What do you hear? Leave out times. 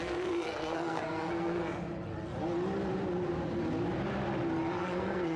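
Rock bouncer buggy's engine revving hard on a steep dirt-and-rock hill climb, its pitch rising and falling again and again as the throttle is worked.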